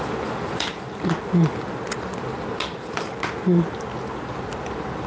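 A person drinking water: a few sharp clicks and three short, low gulps as the water is swallowed, over a steady background hiss.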